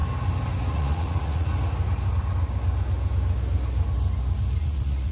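1981 Chevrolet C10 Silverado pickup's engine idling with a steady, low sound.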